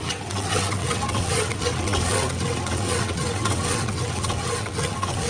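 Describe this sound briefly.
Power hacksaw cutting through square steel tube: the blade rasps back and forth in a steady rhythm over the constant hum of its electric motor.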